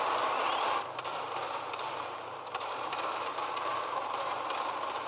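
Arena crowd cheering a won point in a badminton match, cutting off suddenly about half a second in. Then a low hall background with scattered sharp clicks of rackets striking the shuttlecock as the next rally gets going.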